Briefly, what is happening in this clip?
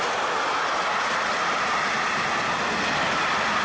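Long freight train of covered wagons passing at speed, its wheels rolling and clicking over the rail joints.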